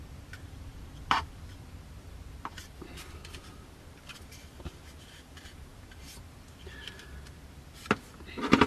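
Scattered small clicks and taps of hands handling a plastic model kit fuselage, squeezing the freshly glued seam, with a louder cluster of clicks near the end as the plastic glue bottle's cap is picked up and taken off.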